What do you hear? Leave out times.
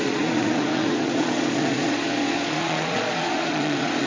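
Multi-engine super modified pulling tractor at full throttle under load, dragging the sled. The engine pitch climbs and sags as the load changes.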